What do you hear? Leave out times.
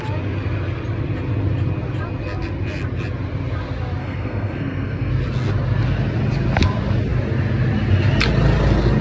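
Electric hair clippers buzzing steadily as they cut short hair over a comb, with a couple of sharp clicks late on.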